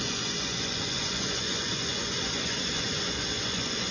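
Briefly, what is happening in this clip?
Handheld gas torch flame hissing steadily while brazing a service-valve stub onto a refrigerator's capillary tube.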